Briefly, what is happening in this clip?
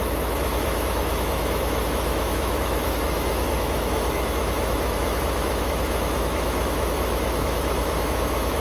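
Diesel locomotive engine idling steadily at close range, a constant low hum with no change in speed.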